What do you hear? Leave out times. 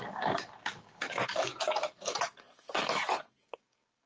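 Hand-cranked Stampin' Up! die-cutting and embossing machine being turned, with base plates and an embossing folder passing through the rollers.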